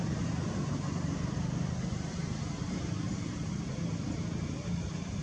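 Steady low hum of a running engine, as of a vehicle idling, over an even background hiss.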